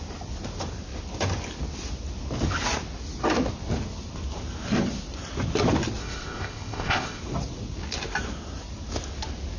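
Footsteps crunching slowly and irregularly through dry fallen leaves and twigs, with one sharp snap about six and a half seconds in.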